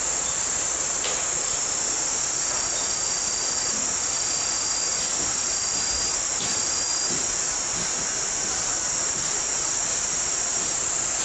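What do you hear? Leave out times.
A steady, high-pitched insect chorus.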